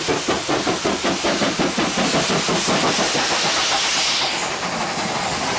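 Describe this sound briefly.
Steam locomotive under way.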